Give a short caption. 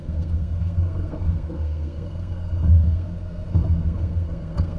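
Boat engine running steadily under way, a low rumble mixed with water noise.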